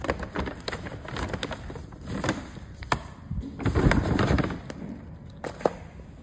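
Paper shopping bag and plastic packaging being handled: irregular rustling and crinkling with sharp knocks and clicks, a longer rustle about three and a half seconds in.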